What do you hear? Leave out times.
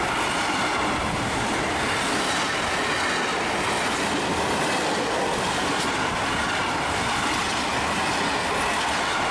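Container freight train wagons rolling past close by: a loud, steady rumble and clatter of steel wheels on the rails, with thin squealing tones from the wheels at times.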